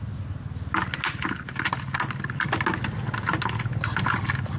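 Clear plastic container being handled: an irregular run of sharp clicks and crackles, about three or four a second, starting about half a second in and stopping shortly before the end, over a steady low hum.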